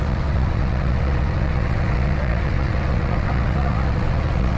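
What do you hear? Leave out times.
Beiben crane truck's diesel engine running steadily with a low, even hum while it powers the crane's hydraulics during the lift.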